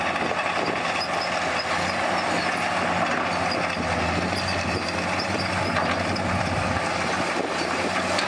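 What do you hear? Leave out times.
Komatsu PC210 hydraulic excavator's diesel engine running steadily under load as it digs, with other heavy earthmoving machinery working close by and scattered knocks and clanks.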